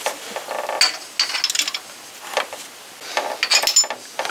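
Stamped-steel rocker arms of a small-block Chevy 350 cylinder head clinking against their studs and the pushrods as they are set in place by hand. The light metal clicks are scattered, with the sharpest about a second in and a quick cluster near the end.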